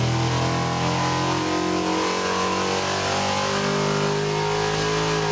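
Ford V8 engine running loudly on an engine dynamometer, held at a steady speed with an even engine note.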